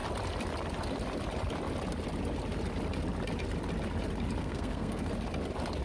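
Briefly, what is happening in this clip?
Hail and rain falling hard, a dense, steady patter of many small clicks over a constant hiss.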